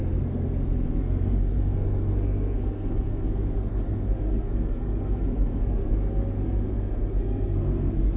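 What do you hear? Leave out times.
A vehicle travelling along a road: steady low engine and road noise mixed with wind, with no changes or separate events.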